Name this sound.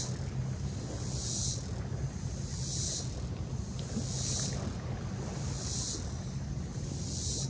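insect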